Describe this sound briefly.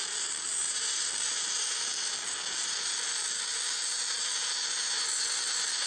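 MIG welding arc running one continuous vertical-down (downhill) bead on thick steel plate.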